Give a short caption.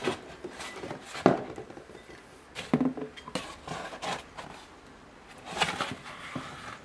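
Hands handling cardboard packaging inside a box: irregular rustling, scraping and light knocks.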